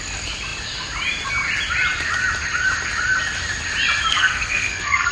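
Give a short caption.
Forest birds chirping and calling in many short, quick notes, over a steady high-pitched insect whine.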